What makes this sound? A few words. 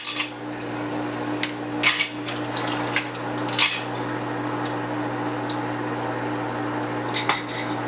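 hose water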